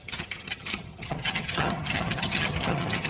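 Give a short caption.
Chopped onions and garlic sizzling in olive oil in an enamelled cast-iron Dutch oven, with irregular crackles, as raw ground sausage is squeezed from its plastic casing into the pot.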